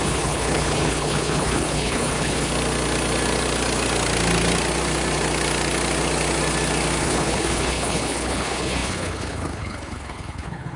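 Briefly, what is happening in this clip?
Engine-driven portable sawmill: the engine idles.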